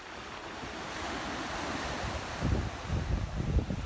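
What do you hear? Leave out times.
Small sea waves breaking and washing onto a beach, a steady hiss of surf that swells and eases.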